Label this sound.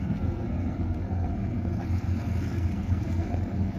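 boat engine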